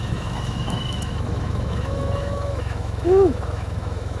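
Small motorcycle engine running slowly, a steady low hum with rapid firing pulses. About three seconds in, a short, loud call that rises and then falls in pitch sounds over it, a voice or an animal, after a fainter steady tone a second earlier.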